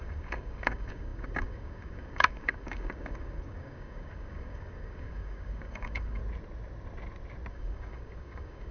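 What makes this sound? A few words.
bird feeding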